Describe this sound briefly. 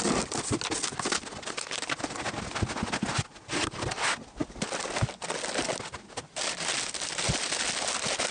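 Unpacking a cardboard box: packing tape slit with a box cutter, foam inserts and the wrapped unit lifted out, and a plastic bag crinkling as it is pulled off.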